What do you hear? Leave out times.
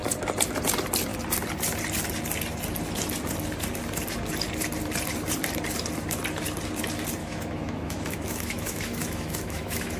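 Plastic hand spray bottle pumped over and over, each trigger pull a short spritz of liquid onto a wet epoxy resin pour, over a steady low hum.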